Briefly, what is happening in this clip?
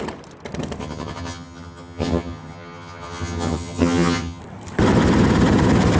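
Automatic gunfire in long, rapid bursts, with scattered single shots in the gaps between bursts.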